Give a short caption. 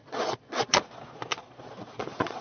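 Hands opening a cardboard shipping box and a padded plastic mailer: irregular tearing, crinkling and rustling of packaging, with scattered sharp clicks and scrapes on a desk.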